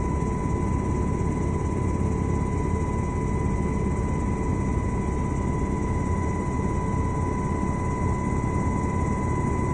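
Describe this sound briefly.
Helicopter rotor and engine noise heard from on board, a steady low rumble that does not change, with a thin steady high tone over it.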